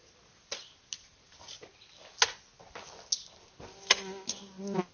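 A flying insect buzzes close by for about a second near the end, a steady low hum. Faint, scattered clicks and taps come from the stone-and-mud wall work throughout.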